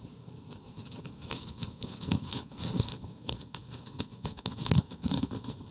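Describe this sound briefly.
Irregular rustling, scraping and clicking close to the microphone from the person filming moving about.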